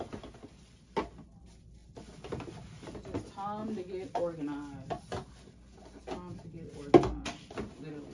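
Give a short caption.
Four-ounce plastic containers clicking and knocking against each other and against clear plastic storage bins and drawers as they are packed away by hand, in many short, irregular knocks, with plastic bags rustling.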